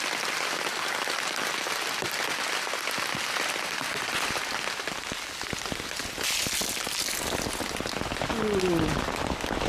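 Rain falling steadily on a nylon tarp, with many individual drops tapping on the fabric, and a brief louder rush of hiss about two-thirds of the way through.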